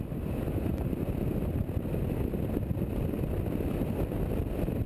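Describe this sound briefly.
Smart Fourtwo with its roof open driving at a steady cruising speed: a loud, steady rush of wind and road noise with the small car's running mixed in.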